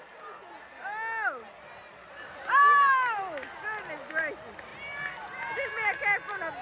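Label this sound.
cheering crowd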